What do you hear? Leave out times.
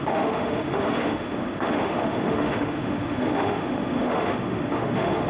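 A wooden spatula stirring broken wheat rava into boiling water in an aluminium pan, scraping along the pan with irregular knocks against it, over the bubbling of the boil.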